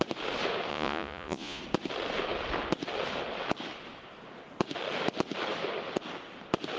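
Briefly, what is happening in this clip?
Golden Glow SP100 firework firing a long series of shots.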